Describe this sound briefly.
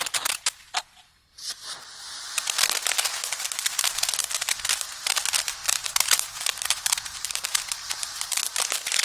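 A multi-effect ground fountain firework (Standard Fireworks Abracadabra) burning.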